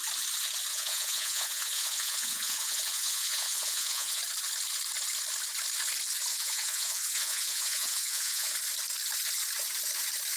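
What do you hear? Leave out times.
Small waterfall: a thin stream of water falling down a rock face and splashing, a steady hiss with little low rumble.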